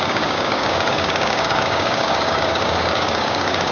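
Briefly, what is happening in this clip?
Fishing boat engines running steadily, a constant low drone under a broad wash of noise.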